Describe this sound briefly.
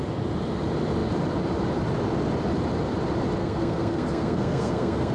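Steady rumble of a Union Pacific double-stack intermodal freight train running past, mixed with the road and wind noise of a moving car from which it is heard.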